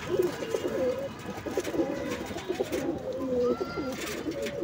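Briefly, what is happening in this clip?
A flock of domestic pigeons cooing, many low coos overlapping without pause, with occasional sharp clicks among them.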